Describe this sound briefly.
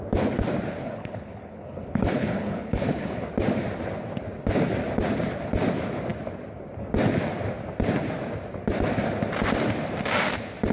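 Professional fireworks display: aerial shells and comets bursting in rapid succession, many sharp bangs close together over a continuous noisy fill.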